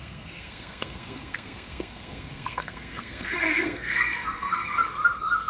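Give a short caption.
Birds calling and chirping outdoors.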